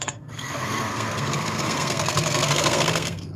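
Sewing machine running at a steady speed, stitching a line of edge stitching through the fabric and lace. It starts about half a second in, after a single click, and stops abruptly just before the end.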